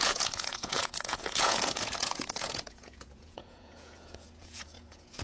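Plastic wrapper of a baseball card pack being torn open and crinkled, a loud crackly rustle full of sharp clicks, for about three seconds. After that only a few faint clicks of the cards being thumbed through, over a low steady hum.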